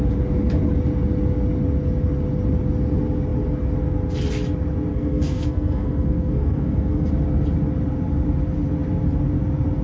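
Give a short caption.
Passenger train running, heard from inside the carriage: a steady low rumble with a constant hum.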